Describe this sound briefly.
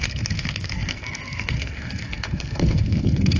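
Wooden bonfire crackling, with many sharp, irregular snaps and pops from the burning planks, over a low wind rumble on the microphone.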